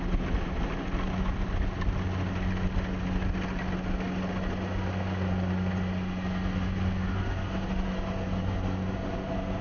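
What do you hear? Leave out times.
Kubota DC-70 rice combine harvester running while it cuts and threshes standing rice: a steady low engine drone with a dense mechanical clatter over it.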